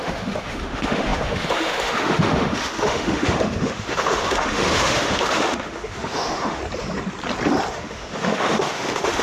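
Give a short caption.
Wind buffeting the microphone over choppy lake water lapping at a stony shore, with splashing from a person wading through the shallows.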